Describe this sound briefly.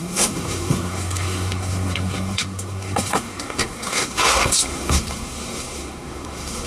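A steel four-jaw lathe chuck handled on a plywood board.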